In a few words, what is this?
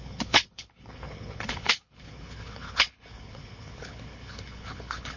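knife chopping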